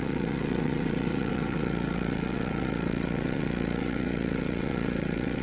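Heomaito HMT3500iD dual-fuel inverter generator running on propane at a steady, even speed during its first start.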